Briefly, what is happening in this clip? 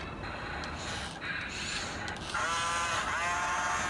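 Small electric motors and plastic gears of radio-controlled toy construction vehicles (a Huina dump truck and excavator) whirring, with the truck's wheels rolling over grit on concrete.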